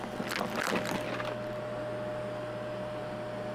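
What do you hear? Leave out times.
Vacuum cleaner running with a steady motor hum while it sucks up crunchy debris from a carpet, the bits crackling and clicking through the nozzle.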